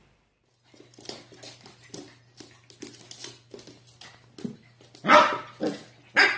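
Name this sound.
puppy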